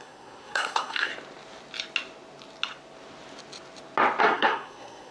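Spoon and dishware clinking and scraping as seasoning is spooned into a bowl. There are a few light clicks, then a louder run of knocks about three and a half seconds in.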